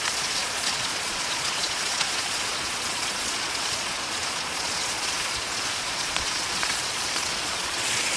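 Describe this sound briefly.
Sliced bell peppers sizzling in a frying pan over a campfire.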